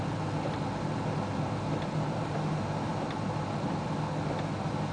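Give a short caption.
1988 Isuzu Trooper's engine running steadily at low speed, a constant hum heard from inside the cabin.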